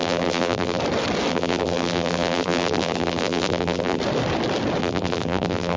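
Steady, loud wind rush over the microphone of a Porsche Boxster driving at speed, with the car's running and road noise underneath.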